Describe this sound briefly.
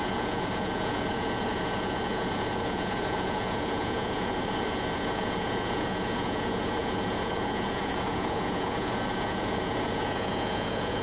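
Helicopter cabin noise in flight: a loud, steady engine and rotor din with a few steady high whining tones on top, heard from inside the cabin.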